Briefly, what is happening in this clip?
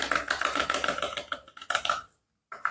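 Crinkly wrapper of a bar of soap being torn and peeled open by gloved hands.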